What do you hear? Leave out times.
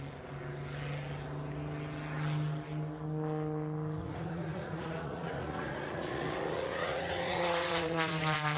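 MXS-RH aerobatic monoplane's piston engine and propeller running during aerobatic manoeuvres overhead.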